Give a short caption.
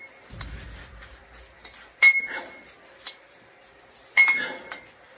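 Cast-iron plates on plate-loaded dumbbells clinking with each rep.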